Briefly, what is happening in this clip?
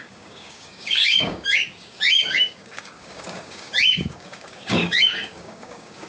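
Cockatiel calling loudly close to the microphone.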